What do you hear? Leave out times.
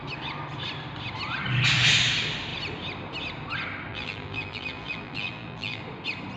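Budgerigars chirping in a steady stream of quick small calls.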